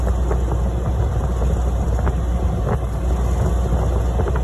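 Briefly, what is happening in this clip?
Motorboat underway: a steady run of engine and water noise, with wind rumbling on the microphone.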